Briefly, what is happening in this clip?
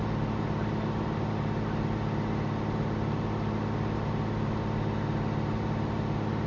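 Scania L113CRL bus's rear-mounted 11-litre six-cylinder diesel idling steadily, heard from inside the passenger saloon, with an even low drone and a faint steady whine that do not change in pitch.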